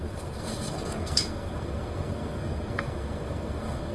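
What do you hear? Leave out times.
Light metallic clicks and clinks of small chainsaw engine parts being handled and pulled apart by hand.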